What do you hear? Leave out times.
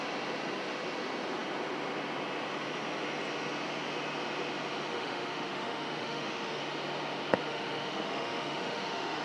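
Jet airliner engines running steadily, a continuous noise with a whine of several steady tones through it.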